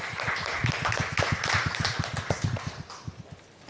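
Scattered applause from a small, sparse audience, thinning out and stopping about three seconds in.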